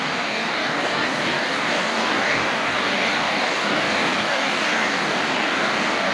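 River water rushing over a small rapids, a steady loud rush that grows a little louder.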